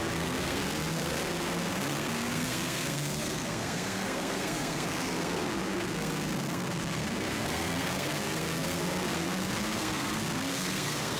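A pack of 250 cc class racing motorcycles running together, their engines revving up and down through the corners. The engines overlap in several rising and falling pitches, and the sound is loud throughout.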